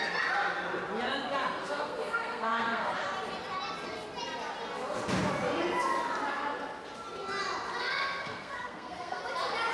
Soundscapes > Indoors
4- Crianças brincando na escola - Kids playing on school (brazilian portuguese)
Áudio gravado no Colégio Objetivo de Botafogo, na cidade do Rio de Janeiro (Rua Álvaro Ramos, n° 441) no dia 6 de outubro de 2022. Gravação originalmente feita para o documentário "Amaro: O Colégio da Memória", sobre o vizinho Colégio Santo Amaro, que fechou durante a pandemia. Áudio curto, testando volume de captação, de crianças brincando e conversando, relativamente perto do microfone. Vozes de adultos (inspetores) aparecem ocasionalmente. Foi utilizado o gravador Zoom H1N. // Audio recorded at the Objetivo School in the Botafogo neighborhood, in Rio de Janeiro, on the october 6th, 2022. Recording originally made for the brazilian documentary feature film "Amaro: The School in Our Memory", which tells the story of the Santo Amaro School, also located in Botafogo, but closed during the pandemic. Short audio, testing the recording volume. Children talking and playing on school yard, relatively close to the microphone. Made with Zoom H1N's internal mics.